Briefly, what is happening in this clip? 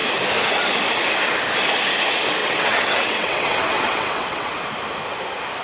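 Resort Shirakami diesel railcar train running through a station without stopping.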